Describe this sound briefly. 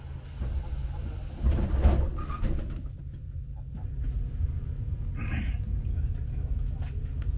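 Interior of a Mugunghwa passenger train car in motion.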